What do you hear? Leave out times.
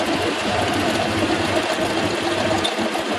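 Metal lathe running with a steady hum, its spindle turning a metal bar against a cutting tool in the tool post.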